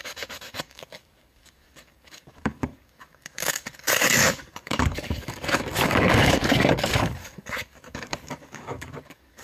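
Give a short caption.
Sandpaper on a foam sanding block rubbing against the plastic housing of a Wahl Sterling 2 Plus hair trimmer. The hand-sanding comes in runs of quick strokes broken by short pauses.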